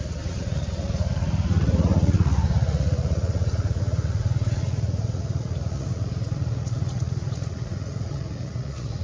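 A motor vehicle's engine passing by, swelling to its loudest about two seconds in and then slowly fading.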